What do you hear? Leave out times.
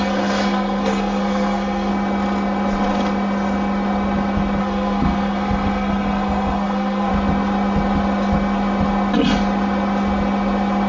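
Steady electrical hum from running bench equipment, a low tone with evenly spaced overtones. A few light clicks and taps break in.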